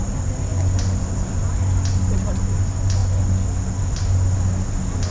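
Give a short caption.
Insects chirring in a steady high-pitched chorus.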